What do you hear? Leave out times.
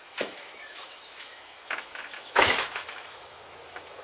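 A dog moving about on wooden decking and into a wooden shed, making a few scattered light knocks and taps.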